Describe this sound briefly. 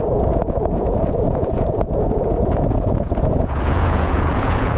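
Heavy wind rushing and buffeting on the microphone of a moving vehicle, over a steady low rumble.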